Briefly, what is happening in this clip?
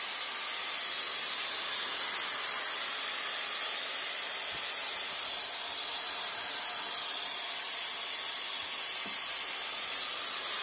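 A power tool spinning a buffing pad to polish a plastic headlight lens with toothpaste. It runs steadily, a hiss with a thin high whine, its tone swelling and easing slowly.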